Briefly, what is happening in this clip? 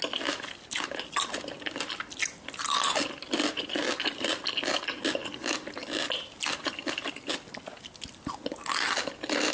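Close-miked eating of spicy ramen noodles: wet slurps and chewing.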